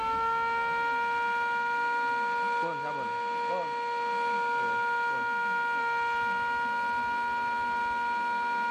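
Level-crossing warning siren at the guard post. It winds up in pitch for about a second, then holds one loud, steady tone until it cuts off abruptly near the end.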